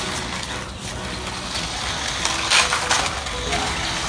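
Toy radio-controlled car's small electric motor whirring faintly, its pitch stepping up and down as it drives over concrete, with one sharp knock about two and a half seconds in.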